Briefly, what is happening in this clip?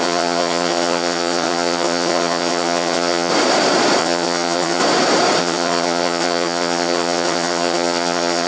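Steady cruise noise of a jet airliner heard from inside the cockpit: constant rushing airflow over the fuselage mixed with engine hum.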